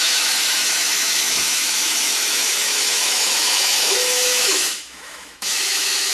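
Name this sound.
air hiss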